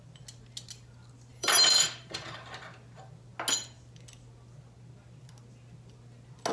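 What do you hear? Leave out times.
Loose metal engine parts being handled and set down.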